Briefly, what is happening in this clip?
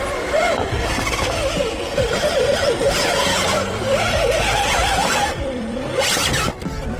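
RC rock crawler's electric motor and geared drivetrain whining under load as it climbs over rocks.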